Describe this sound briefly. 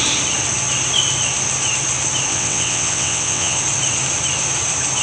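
Night insect chorus: a steady high-pitched buzzing of crickets.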